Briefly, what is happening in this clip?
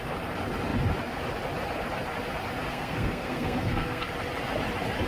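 Steady rush of wind and road noise from a moving vehicle, with wind buffeting the microphone in low gusts several times and a faint steady hum underneath.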